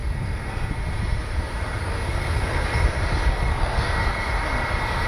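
Japan Airlines Boeing 767's jet engines running at taxi power, a steady whine that grows louder in the second half as the airliner rolls past.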